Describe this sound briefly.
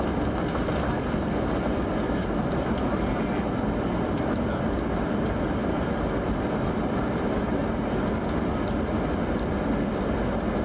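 Steady cabin noise of an Airbus A321neo taxiing after landing: the engines at idle and the landing-gear wheels rumbling over the taxiway, with a steady low hum running through it.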